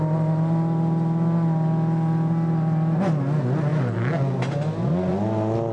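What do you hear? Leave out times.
Ford Focus RS WRC rally car's turbocharged four-cylinder engine running at a raised, steady idle.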